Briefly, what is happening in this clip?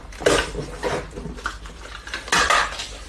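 Small cardboard boxes being handled and set down on a tiled floor: sharp knocks and clatters with rustling between.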